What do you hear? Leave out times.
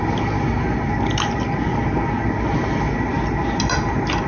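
Close-miked chewing and mouth sounds of a man eating.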